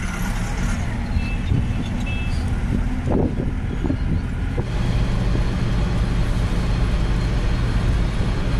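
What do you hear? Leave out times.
Bus engine and road rumble heard from inside the moving bus, steady and low.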